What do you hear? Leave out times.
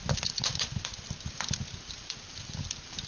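Wood fire crackling in a small wood-burning stove.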